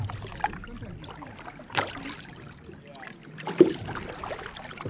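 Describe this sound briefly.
Outrigger canoe paddle strokes.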